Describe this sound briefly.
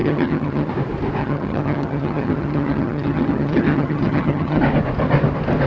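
Steam locomotive 'Speyerbach' of the Kuckucksbähnel running with a short train of old coaches: a steady rhythm of chuffs and wheel clatter on the rails.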